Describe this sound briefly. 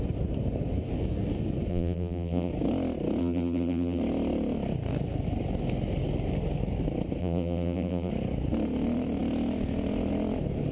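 Motocross bike engine heard close up from on the bike during a race, revving hard and easing off again and again as the rider works through the gears and corners, so the engine note keeps rising and falling.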